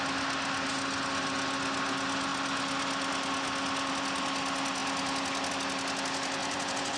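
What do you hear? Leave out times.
Engines of a slow-moving column of tractors and trucks running steadily, a continuous drone without pauses.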